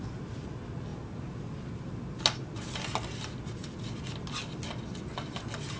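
Gloved hands handling a betadine swab over a catheterisation trainer: small clicks and rustles, the sharpest click about two seconds in, over a steady low room hum.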